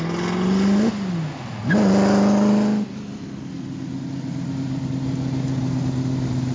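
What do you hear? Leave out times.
The 427 cubic-inch big-block V8 of a Shelby American Ford GT40 accelerating.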